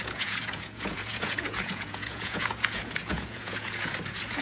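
A litter of 2.5-week-old yellow Labrador Retriever puppies nursing from their mother: a busy, irregular run of short suckling and smacking sounds, with paws shuffling on the plastic pool floor.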